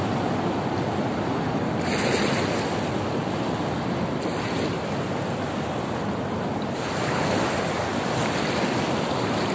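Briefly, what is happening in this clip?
Ocean surf over a shallow reef.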